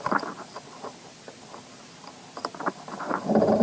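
Light clicks and scratches of fingers and a small metal tool handling a screw on a throttle cable linkage, with a louder rubbing noise near the end as a finger presses over the phone.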